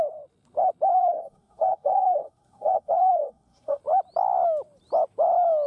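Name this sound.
dove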